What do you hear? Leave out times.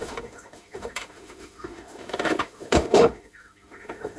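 Scattered handling clicks and knocks from a turntable chassis being moved and worked on.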